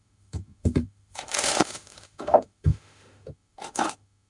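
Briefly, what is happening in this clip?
Thin clear plastic packaging crinkling and rustling in a string of short bursts as figure parts are handled and pulled from it.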